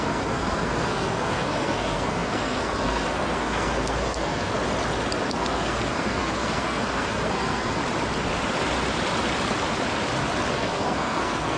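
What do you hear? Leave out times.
Steady rush of river water running over a low concrete ledge.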